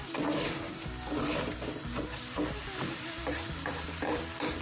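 Washed rice frying in olive oil in a non-stick pan, sizzling, while a spatula stirs and scrapes it with short, irregular scraping clicks.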